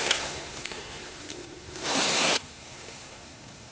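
A short rustle of handling, about two seconds in, lasting about half a second and cutting off sharply, against a faint hiss that fades over the first second.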